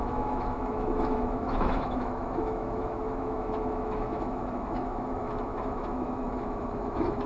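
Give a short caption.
Škoda 30Tr SOR trolleybus on the move, heard inside the cab: a steady electric drive whine over road rumble. Scattered knocks and rattles come from the body.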